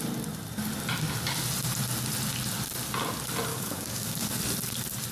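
Chopped onions sizzling in hot ghee in a nonstick frying pan, a steady hiss with scattered crackles and the scrape of a spatula as they are stirred.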